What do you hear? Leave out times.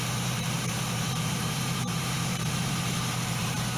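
1976 Ford LTD's V8 engine idling steadily while it warms up.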